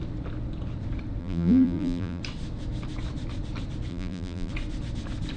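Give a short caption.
A napkin rubbed over fingers as hands are wiped.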